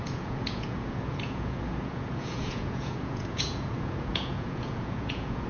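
Soft eating sounds, small mouth and spoon clicks, as ice cream is eaten off a watermelon scoop spoon. About nine scattered short clicks over a faint room hum, the sharpest about three and a half seconds in.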